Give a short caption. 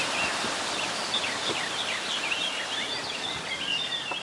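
Woodland ambience.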